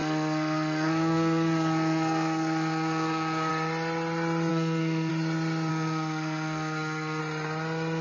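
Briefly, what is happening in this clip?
Radio-controlled aerobatic model airplane's small engine running in flight, a steady buzzing tone that dips and swells in pitch as the plane manoeuvres and passes.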